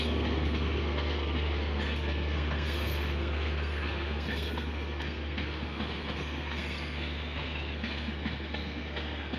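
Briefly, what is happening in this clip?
Double-decker passenger coaches of a diesel-hauled express rolling past at close range, with steady wheel-and-rail rumble and clattering.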